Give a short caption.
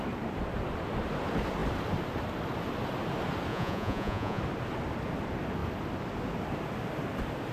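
Whitewater rapids rushing steadily around a kayak as it runs down through them.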